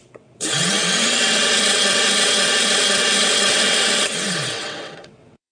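Small brushless outrunner motor, held in the hand, spinning up after a click or two, running at a steady speed for about four seconds, then cutting off and winding down. It is the motor function test of the repaired drone flight-control board: the motor is driven from the transmitter through the board's output.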